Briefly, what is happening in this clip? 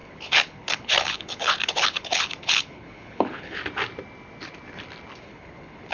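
Crispy French fries scraping and rustling against each other as they are picked off a pile by hand, in short crackly bursts.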